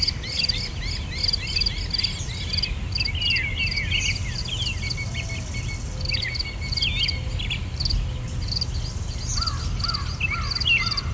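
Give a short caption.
Insects trilling in a fast, steady pulse, with many short bird chirps over it and a low rumble beneath.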